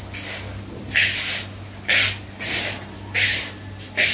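Hand rubbing semolina and oil together in a plastic mixing bowl for harcha dough: faint, short swishing strokes about once a second.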